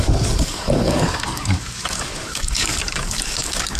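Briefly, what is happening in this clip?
Dry bamboo stems and twigs crackling and snapping at irregular moments as someone works through a thorny bamboo clump, breaking off side shoots, with light rustling between the cracks.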